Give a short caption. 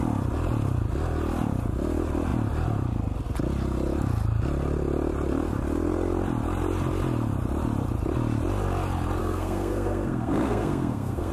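KTM 450 four-stroke single-cylinder dirt bike engine under way on a trail, its pitch rising and falling over and over as the throttle is opened and closed.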